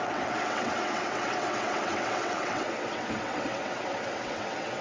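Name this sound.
food mashing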